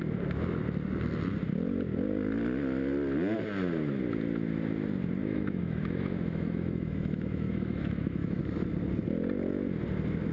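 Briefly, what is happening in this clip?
Motocross dirt bike engine heard up close from the rider's helmet, revving up and dropping back over and over as the rider accelerates, shifts and backs off through the turns and straights of the track.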